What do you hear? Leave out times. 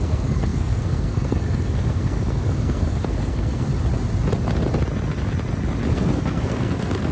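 In-flight noise from an open-cockpit Waco UPF-7 biplane: slipstream wind buffeting the microphone over the steady drone of its Continental W-670 seven-cylinder radial engine at cruise power.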